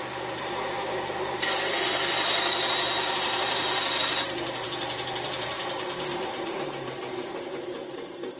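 Benchtop wood band saw starting and running, with a louder hiss for about three seconds from about one and a half seconds in as the blade cuts through a small piece of wood. Then it runs on without load and winds down as its low hum stops about five and a half seconds in.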